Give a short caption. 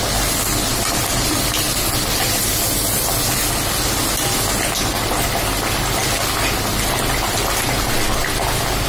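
Pearl millet vadas deep-frying in hot oil in a kadai, a steady sizzle with small crackles, while a slotted spoon turns them.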